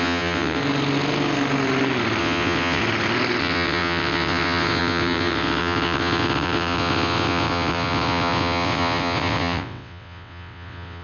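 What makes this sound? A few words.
tractor engine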